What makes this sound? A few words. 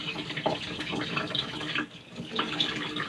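water tap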